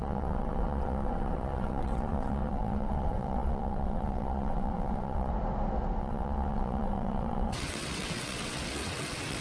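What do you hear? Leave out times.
Steady rush of a waterfall and mountain stream, changing abruptly at cuts.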